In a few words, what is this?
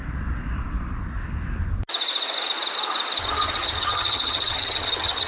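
insects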